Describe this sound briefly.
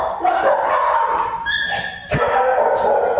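Shelter dogs barking and yipping in kennels, many calls overlapping in a continuous din.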